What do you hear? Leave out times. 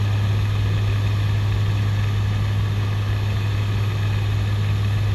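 Twin Garrett TPE331 turboprop engines and propellers of a CASA NC-212-200 Aviocar in flight, heard inside the cockpit.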